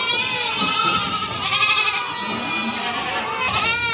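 A herd of goats bleating continuously, many overlapping calls at once: mother goats calling for their kids as the herd and the kids are reunited.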